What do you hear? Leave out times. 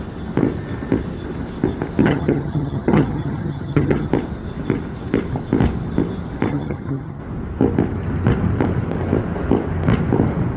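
Fireworks display.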